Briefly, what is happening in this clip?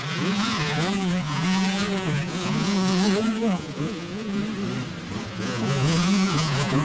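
Dirt bike engine heard close up from the rider's own bike, revving up and easing off over and over, its pitch rising and falling with each twist of the throttle and gear change.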